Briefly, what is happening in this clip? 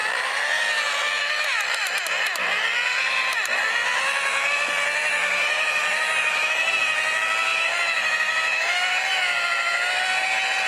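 Electric rotary buffer with a wool pad running against a car's painted door and quarter panel: a steady motor whine that sags in pitch several times as the pad is pressed into the paint. It is compounding old, oxidized single-stage paint on a first pass.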